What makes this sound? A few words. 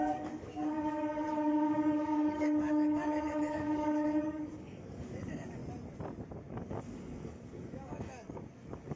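train horn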